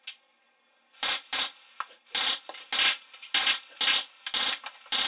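Drozd Blackbird full-auto BB gun, powered by high-pressure air, firing about eight short bursts roughly half a second apart from about a second in, with the BBs striking the toy targets.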